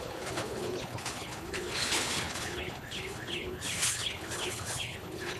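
Young homing pigeons cooing in the loft, with short bursts of wing flapping as birds take off. In the middle, a quick run of about seven high, falling chirps from another bird.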